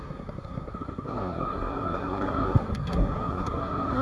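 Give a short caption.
A 2006 Yamaha 250F dirt bike's four-stroke single-cylinder engine, heard from the rider's helmet while riding a track, revving up and falling back over and over as the rider works the throttle and shifts.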